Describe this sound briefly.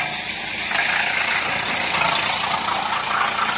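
BSR-HX400C wood chipper running and chipping logs fed in on its conveyor: a loud, continuous mechanical grinding that swells in several louder stretches as wood passes through the drum.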